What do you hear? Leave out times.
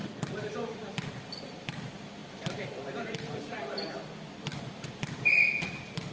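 A volleyball thudding on the floor and against hands at irregular intervals in a large sports hall, with players' voices murmuring underneath.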